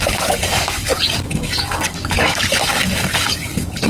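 Hands crushing and crumbling pure cement chunks in a tub of water: irregular gritty crunching and splashing, with crumbs and powder falling into the water and one louder sharp burst near the end.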